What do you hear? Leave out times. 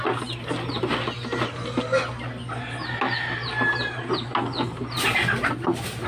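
Dry chicken feed poured from a plastic bottle into a clear plastic water-jug feeder.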